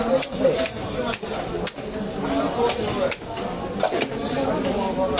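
Broad cleaver-like knife striking and tapping against a wooden chopping block while cutting rohu fish: a series of sharp knocks at uneven intervals, with voices talking behind.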